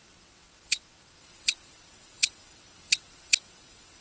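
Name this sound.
computer mouse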